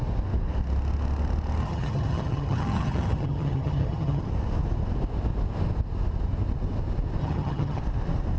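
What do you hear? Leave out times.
Wind rumble on a helmet-mounted camera's microphone over a motorcycle engine running at road speed, with surrounding car and truck traffic. Steady and loud, without pauses.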